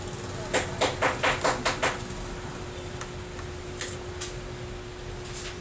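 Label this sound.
printer mechanism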